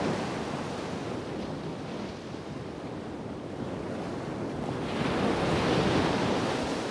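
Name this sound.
sea waves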